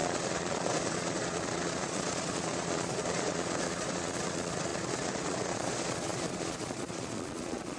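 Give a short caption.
Radial engines of a four- or twin-engine World War II bomber running with a propeller drone, slowly fading away as the aircraft moves off.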